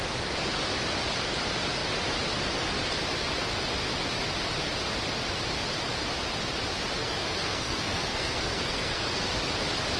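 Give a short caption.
Steady rush of hurricane wind through the trees, an even noise with no breaks or gusts standing out.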